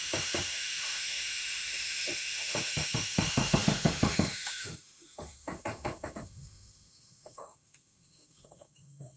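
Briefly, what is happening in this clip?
A 2B pencil rubbed quickly back and forth over paper laid on a stamped engine number, a scratchy, rhythmic scraping.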